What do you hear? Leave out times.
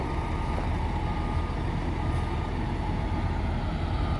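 Caterpillar 140K motor grader's diesel engine running steadily as the grader reverses down a lowboy trailer's ramps, its reversing alarm beeping at an even pace.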